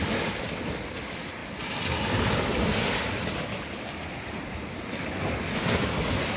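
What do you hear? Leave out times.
Rough, stormy Dead Sea waves breaking and washing over a rocky shore.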